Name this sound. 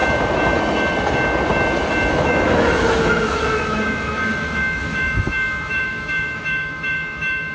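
crossing bell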